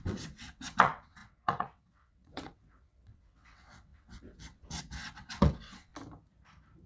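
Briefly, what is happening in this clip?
Victorinox 8-inch chef's knife slicing the rind off a standing butternut squash in downward strokes, rasping through the skin and knocking onto a wooden cutting board. The strokes come in several bursts, with about five sharp knocks of the blade on the board.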